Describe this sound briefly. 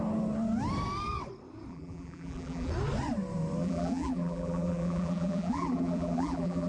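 FPV quadcopter's brushless motors and propellers, heard through the onboard camera, whining and repeatedly rising and falling sharply in pitch as the throttle is punched and eased.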